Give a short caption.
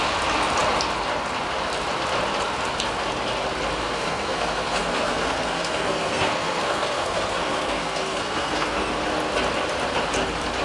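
Steady rain falling on a steel drum and the yard.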